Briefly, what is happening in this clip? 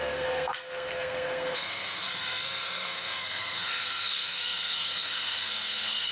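Cordless 18 V track saws cutting along a guide rail.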